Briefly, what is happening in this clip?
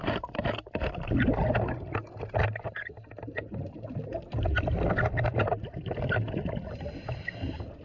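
Scuba diver breathing through a regulator underwater.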